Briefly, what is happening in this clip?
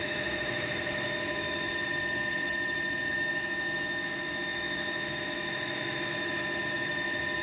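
CNC milling machine with a Fanuc 21i-MB control running a program.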